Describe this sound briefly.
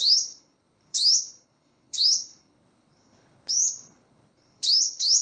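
Male sunbird singing.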